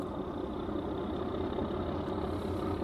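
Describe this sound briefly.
Harbour tugboats' diesel engines running steadily while working the sail training ship, a low, unbroken rumble.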